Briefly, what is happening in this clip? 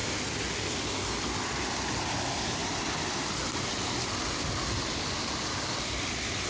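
Steady flowing of a small woodland brook's water, an even noise that holds level throughout.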